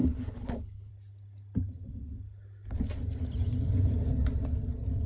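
Handling noise of a Lego Technic motorbike model being moved close to the microphone: two light knocks in the first two seconds, then a low rumble that swells from about three seconds in.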